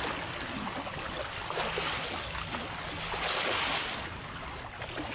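A white sturgeon splashing at the surface beside the boat as it is unhooked, with one bigger splash about three and a half seconds in.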